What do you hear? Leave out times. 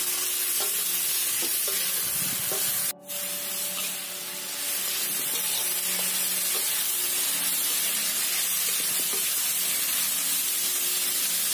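Diced young papaya and spices sizzling as they are stir-fried in a wok, a metal spatula stirring and scraping through them.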